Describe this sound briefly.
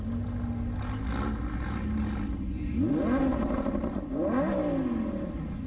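Lamborghini Huracán's V10 being revved in short blips over a low idle, each rev rising quickly in pitch and dropping back, several times.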